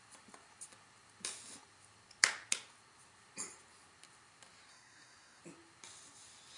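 Scattered small noises of a person signing with the hands: hands slapping and brushing together, with two sharp slaps close together about two and a half seconds in.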